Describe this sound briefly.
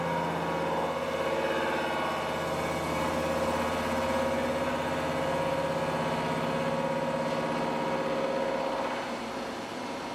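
Macro Micro horizontal CNC machining center milling a metal workpiece.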